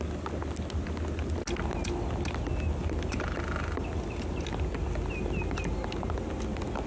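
Sparse faint clicks and taps from hands working twigs and a stick in grass, the sharpest just after one and a half seconds in. A few faint bird chirps come in around the middle.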